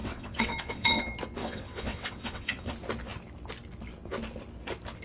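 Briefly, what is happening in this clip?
Eating pork-bone soup: cutlery clinking and tapping against bowls in frequent small clicks, mixed with chewing and a few longer slurps.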